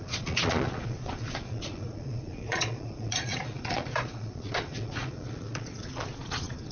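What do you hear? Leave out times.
A steady high insect trill, like a cricket, runs over a low hum.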